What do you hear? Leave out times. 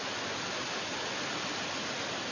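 Waterfall.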